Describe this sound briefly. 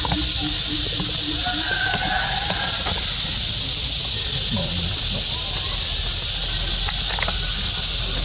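Steady high-pitched drone of insects.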